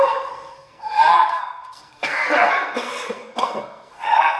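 People coughing and clearing their throats in four loud fits, with strained voiced cries mixed in. It is a reaction to the burn of the Paqui One Chip Challenge chip, a tortilla chip made from extremely hot peppers.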